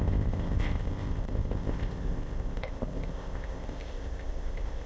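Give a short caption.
Car engine and road noise as picked up by dash cameras, steady within each clip and changing level abruptly where clips are cut.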